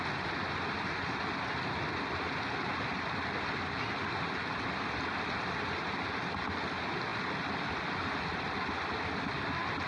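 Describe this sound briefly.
Shallow mountain stream rushing and splashing over boulders and small cascades, a steady loud water noise.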